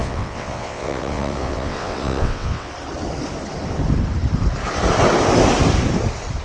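Small waves washing over a rocky shoreline, with wind buffeting the microphone. One wash swells louder about five seconds in.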